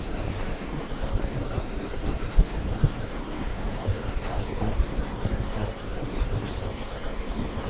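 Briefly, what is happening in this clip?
Crickets chirping continuously in a steady, high-pitched, finely pulsing trill.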